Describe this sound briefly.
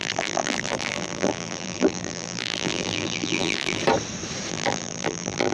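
Clicks, taps and rubbing from hands working a small smallmouth bass and lure free of a wooden landing net, over a steady high insect drone.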